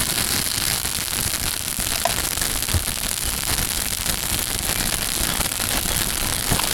After a swim in the pond there's nothing like a sizzling campfire.
County Leitrim, Connacht, Republic of Ireland, 9 June 2013